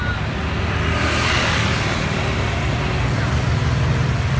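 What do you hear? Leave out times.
Road traffic.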